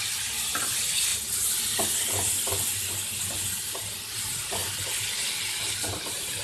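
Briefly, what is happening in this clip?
Grated white radish and spices frying in hot oil in a kadhai, with a steady sizzle. A metal slotted spoon stirs and presses the mixture, giving scattered scrapes and taps.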